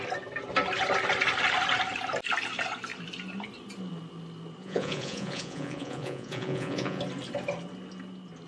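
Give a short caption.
Rice being washed in a pot under a running kitchen tap, rinsed over and over.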